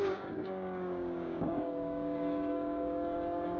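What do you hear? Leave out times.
Ferrari 458 Speciale's 4.5-litre V8 running through an Fi aftermarket exhaust, pulling away: the engine note dips.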